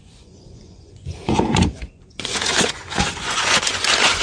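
A few knocks of objects being handled, then wrapping crinkling and rustling steadily from about halfway through as an item is unwrapped.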